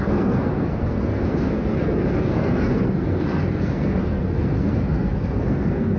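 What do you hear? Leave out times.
Freight train of open steel wagons rolling past close by: a steady rumble with the clickety-clack of wheels over rail joints.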